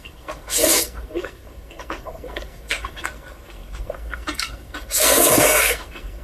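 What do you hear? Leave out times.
Close-miked eating of chewy whelk and spicy noodles: soft wet chewing clicks.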